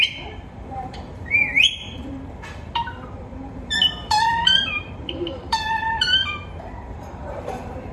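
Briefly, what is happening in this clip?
Caged rose-ringed parakeet whistling and calling: a few sweeping, rising whistles.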